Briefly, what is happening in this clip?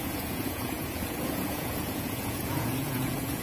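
Steady rush of a fast-flowing, swollen muddy river.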